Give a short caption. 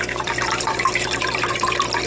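Water trickling and bubbling steadily at the surface of a goldfish tub, with a steady low hum underneath.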